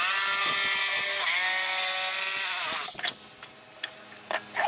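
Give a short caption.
Small handheld angle grinder running against the edges of a plywood box, grinding them down.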